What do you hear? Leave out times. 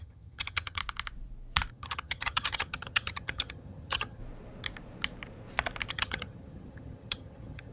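Mechanical keyboard with Gateron Oil King v2 linear switches being typed on in spurts of rapid keystrokes with short pauses between.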